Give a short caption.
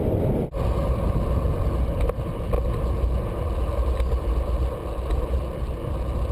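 Steady rushing wind and road noise from riding a bicycle on pavement, heard through a GoPro's mic.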